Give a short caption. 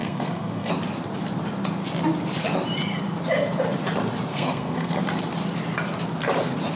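English bulldog breathing and snuffling noisily, with occasional grunts, over a low steady background hum.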